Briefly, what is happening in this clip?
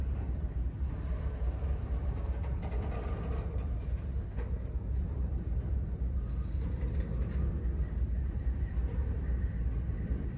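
CSX double-stack intermodal freight train's well cars rolling past close by: a steady, unbroken rumble of wheels on rail.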